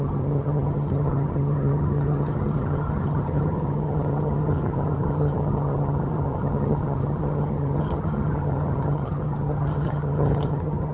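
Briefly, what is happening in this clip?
Steady low rumble of road and engine noise inside a moving car's cabin as it drives along a concrete city road.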